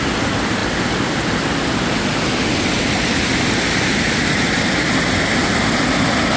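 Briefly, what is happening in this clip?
Water from a reservoir at full capacity spilling over its spillway, a steady rushing noise.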